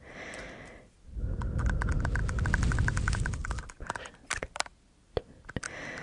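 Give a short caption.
Close-miked fingernail tapping and scratching on the camera, a fast, dense run of small crisp clicks.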